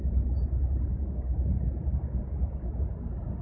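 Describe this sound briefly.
Steady low rumble of a departing livestock carrier ship's diesel engines and its tug.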